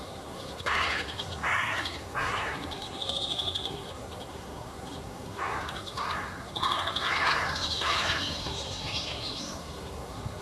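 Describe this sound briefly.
Recorded birdsong played as filler while the live sound is cut: small birds chirping throughout, with three runs of four or five harsh, crow-like caws.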